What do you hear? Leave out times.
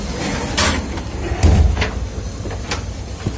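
Steady low rumble of a moving passenger train heard from inside a carriage, broken by loud bangs and clatters as carriage doors are opened and shut between cars.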